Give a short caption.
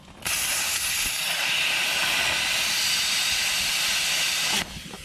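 Handheld plasma cutter's arc hissing loudly as it cuts through a rounded-off cutting-edge bolt on a Case 450C bulldozer blade.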